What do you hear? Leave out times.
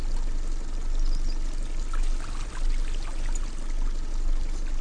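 Steady rushing wind noise on the microphone, with a strong low rumble underneath.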